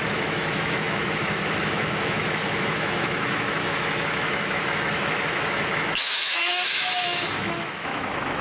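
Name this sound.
truck engine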